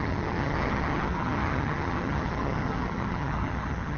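Steady hum of distant road traffic.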